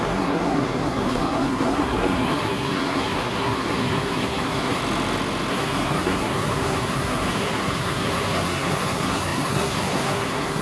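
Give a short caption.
Berthoud Raptor 4240 self-propelled crop sprayer's diesel engine idling steadily.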